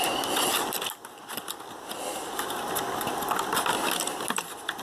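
Fingers working a CMOS coin-cell battery into its holder under a plastic cover on a laptop motherboard: soft scratchy rustling with a handful of sharp little plastic clicks.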